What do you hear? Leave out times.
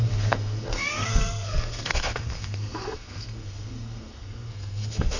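Domestic cat meowing loudly and insistently for its dinner.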